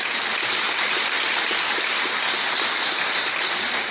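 Audience applauding steadily: many hands clapping.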